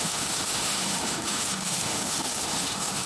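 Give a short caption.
Clear disposable plastic gloves crinkling, with the rice squishing, as hands knead and squeeze tuna-mayo rice in a glass bowl.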